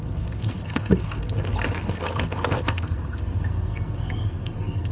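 Water from a kitchen tap running into a plastic blender jar of chopped onion, garlic and ginger, filling it. A couple of light knocks about a second in.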